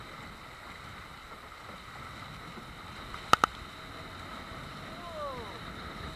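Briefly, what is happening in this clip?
Nacra F18 catamaran hull rushing through choppy water at speed, a steady wash of water and wind noise on the microphone.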